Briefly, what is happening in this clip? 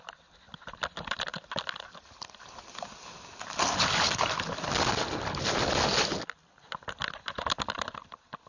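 Seawater sloshing and rushing over a surfboard-mounted action camera.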